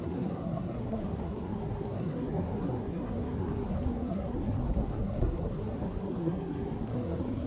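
Underwater ambience: a low, steady rumble of moving water.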